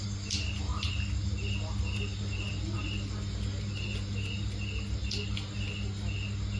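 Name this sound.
cricket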